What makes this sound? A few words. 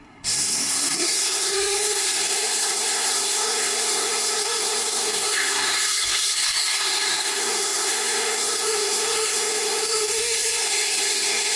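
drill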